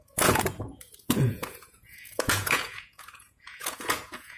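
Stiff plastic blister packaging crackling as the pack is pulled open by hand, in four short bursts about a second apart, the loudest about halfway through.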